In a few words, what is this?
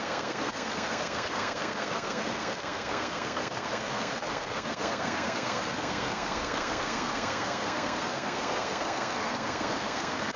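stream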